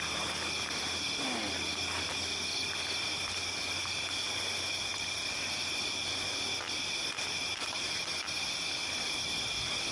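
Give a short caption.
Night insect chorus: several steady high-pitched tones layered together.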